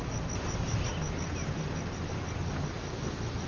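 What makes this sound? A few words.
insect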